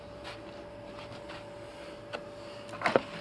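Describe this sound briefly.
A few scattered metallic clicks and knocks from handling a steel linear rail and its bolted carriage plate.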